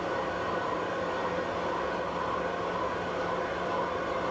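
Large metal-cutting machine tool running steadily while machining a cast iron workpiece. A continuous mechanical drone with a steady hum, even throughout.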